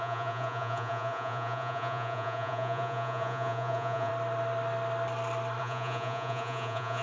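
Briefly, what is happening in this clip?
Metal lathe running steadily while a twist drill in the tailstock chuck bores into the spinning metal bar, a constant hum with a steady whine over it.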